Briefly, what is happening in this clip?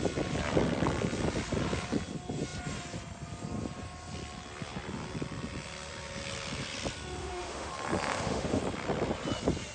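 Electric RC helicopter (SAB Goblin RAW 700, 690 mm carbon fibre main rotor blades, Scorpion brushless motor) flying aerobatics. Its rotor blades whoosh and a steady whine holds underneath, and the sound swells and fades several times as it manoeuvres.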